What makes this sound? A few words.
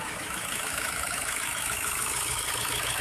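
diesel engine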